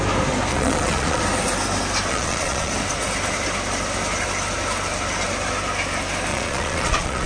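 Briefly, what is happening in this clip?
Tractor-driven multi-crop thresher running steadily while threshing maize cobs: the drone of the tractor engine under the rattle and rush of the threshing drum and blower.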